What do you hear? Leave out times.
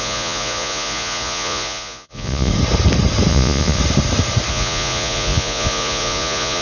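CNC machining centre running a floor finishing pass in 4140 pre-hard steel with a 3/4-inch ball-nose cutter at 3200 RPM: a steady rushing hiss with faint steady tones.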